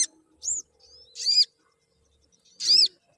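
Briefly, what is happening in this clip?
Male olive-backed sunbird (sogon) calling.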